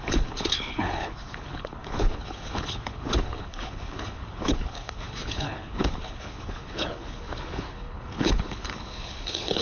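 A D-handle digging shovel chopping and scraping into root-filled soil, with about six sharp strikes one to two seconds apart.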